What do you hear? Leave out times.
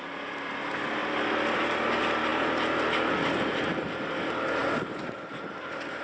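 Motorbike engine running at low road speed.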